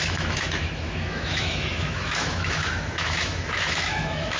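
Aluminium tin foil crinkling and rustling in short, irregular bursts as floured dumplings are gathered up off it by hand, over a steady low hum.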